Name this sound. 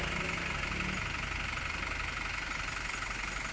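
truck engine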